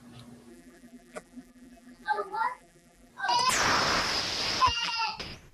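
A short high-pitched gliding cry a little over one and a half seconds in, then a louder, longer high-pitched cry lasting about two seconds over a rushing noise, heard through a video-call feed.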